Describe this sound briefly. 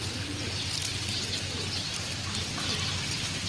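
Outdoor garden ambience: a steady low background hum and hiss with a few faint dove coos.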